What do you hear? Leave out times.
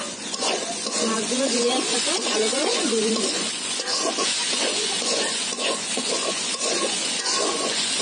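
Metal spatula scraping and knocking against a metal wok while sliced onions and chilies fry in oil with a sizzle.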